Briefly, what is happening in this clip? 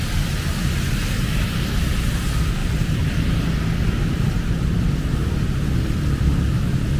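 Steady street traffic noise with a heavy low rumble.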